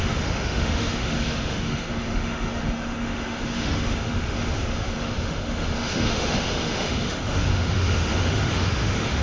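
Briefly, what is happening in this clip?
Jet ski engine running steadily at speed, a constant droning hum over the rush of water churned up in its wake.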